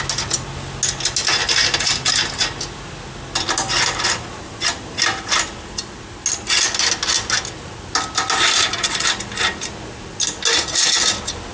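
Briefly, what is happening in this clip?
Scattered light metallic clicks and taps of a screwdriver working the screws of an aluminium motorcycle engine cam cover.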